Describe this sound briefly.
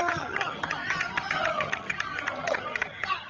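Football players shouting to each other during play, with sharp thuds of the ball being kicked.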